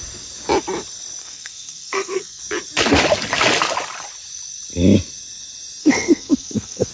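Night insects and crickets chirping steadily; about three seconds in, something hits the river water with a loud splash that sprays droplets up. A few short knocks follow near the end.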